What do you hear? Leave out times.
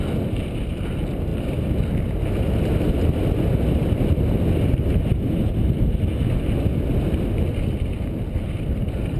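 Wind buffeting a helmet-mounted GoPro's microphone as a mountain bike rolls fast down a dirt singletrack, a steady low rumble with the tyres and bike rattling over the trail underneath.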